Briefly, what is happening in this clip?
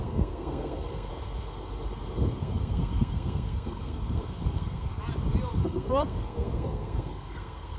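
Truck engine running steadily to power a truck-mounted hydraulic crane as it lowers a load.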